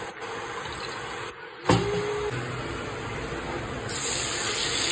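Cooking oil poured into a pot. About two seconds in there is a sharp click and a short beep. Near the end, beaten egg poured onto the hot oil starts to sizzle with a steady hiss.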